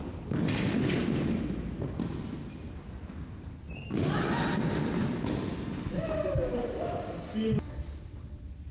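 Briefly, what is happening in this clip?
Tennis rally on an indoor hard court.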